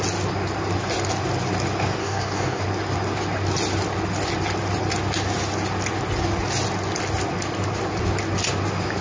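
Hands scooping and pressing wet rice mahshi filling into hollowed vegetables: soft squishing and rustling with a few short sharp clicks, over a steady low hum.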